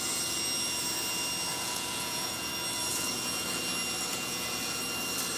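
Table saw running at full speed and cutting steadily as a thin glued-up panel of wooden diamond pieces is fed through, ripping a narrow strip off its edge.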